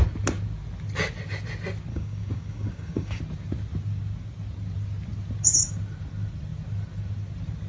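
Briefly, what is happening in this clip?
Hairless Sphynx kittens' paws thudding on the carpet as they hop and stomp about.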